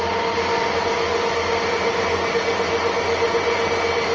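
Harrison 140 lathe running steadily with a constant whine, while a 3/8-inch Morse taper drill in the tailstock cuts into a spinning phosphor bronze bar.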